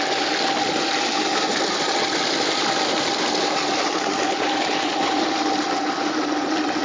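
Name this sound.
water pump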